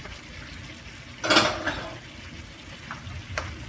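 Cubed pork frying in a pan with a scoop of lard melting on top: a faint, steady sizzle. A short rustling burst comes about one and a half seconds in, and two light clicks follow near the end.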